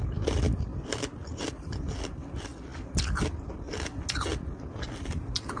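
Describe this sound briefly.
Balls of ice frozen from carbonated water being bitten and chewed close to the microphone.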